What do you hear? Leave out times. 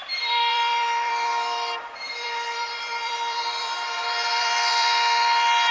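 Diesel locomotive's horn sounding three blasts as the train runs through without stopping.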